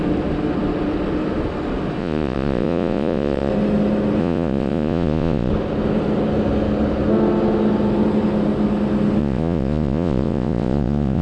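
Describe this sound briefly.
Street traffic: cars and motorbikes running and passing close by.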